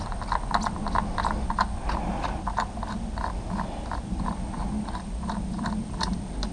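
Ratcheting screwdriver turning out a fairing screw on a motorcycle, a run of light, irregular clicks at about three to four a second.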